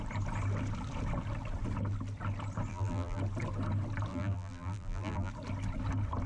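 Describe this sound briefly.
River water rushing and splashing against a kayak's hull as it moves downstream, with paddle strokes dipping into the water.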